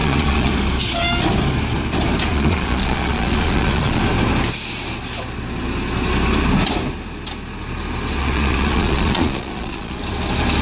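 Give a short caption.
Diesel engine of a Peterbilt 320 automated side-loader garbage truck idling steadily. Over it come the knocks of the automated arm lifting and dumping recycling carts and short hisses of the air brakes as the truck creeps forward and stops.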